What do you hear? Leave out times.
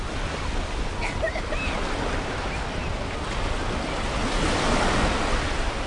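Small waves washing onto a sandy beach.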